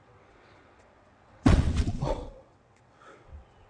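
A loud sudden thud about one and a half seconds in, dying away over about a second, over a faint steady outdoor hiss.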